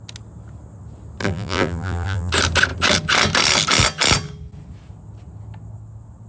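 Milwaukee M18 Fuel 2853-20 impact driver, converted to a 1/2-inch anvil, hammering on a wheel lug nut in a series of short trigger bursts, starting about one and a half seconds in and stopping about a second later than halfway.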